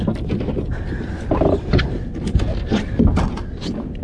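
Handling noise from a fish lip-grip tool worked against a fiberglass boat's gunwale: irregular knocks and clicks, a few every second.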